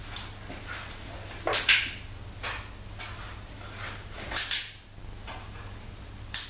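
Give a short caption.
A plastic bowl knocking and scraping on a tiled floor under a puppy's front paws.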